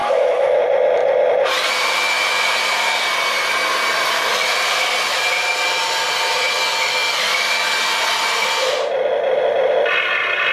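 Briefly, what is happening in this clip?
RC excavator's electric motors and gearboxes whining as the boom, arm and bucket move, starting, stopping and changing pitch in several runs, with clicks from the gears in the later runs.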